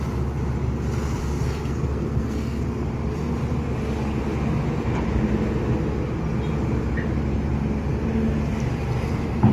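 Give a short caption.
Caterpillar 320 hydraulic excavator's diesel engine running steadily under load as it digs, with a few short sharp knocks from the bucket and linkage.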